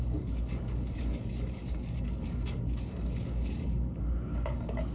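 PVC cement dauber brushed around the inside of a PVC drain pipe: faint wet rubbing and dabbing, with a couple of small clicks near the end.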